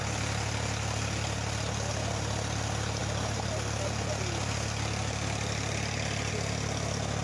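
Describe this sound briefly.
Tractor engine running steadily at constant speed, driving a generator, with an even low hum.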